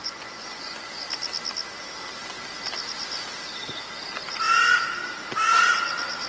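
A crow cawing twice, about a second apart, with each caw harsh and short. Under it, insects chirp in short, rapid, high-pitched pulse trains that repeat every second and a half or so.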